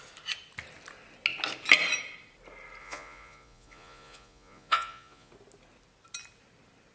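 A serving utensil clinking and scraping against an enamel plate in a handful of separate strokes as braised lamb ribs are heaped up and sauce is spooned over them, the loudest knocks about one and a half seconds in and again about four and a half seconds in.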